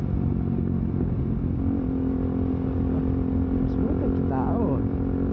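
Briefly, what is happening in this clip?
Motorcycle engine running steadily at cruising speed.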